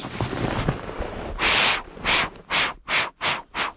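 Boots crunching through snow: after a stretch of fainter rustling, a run of about seven quick, regular steps from a little before halfway in.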